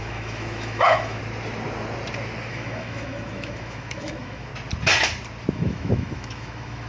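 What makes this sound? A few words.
dog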